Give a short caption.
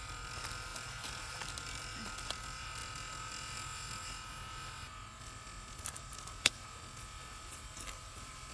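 Steady buzzing drone of a small motor.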